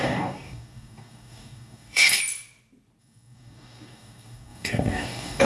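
A copper bopper strikes the edge of a Flint Ridge flint preform once, a sharp ringing click as a flake comes off. Softer scraping and a small click of the stone being handled follow near the end.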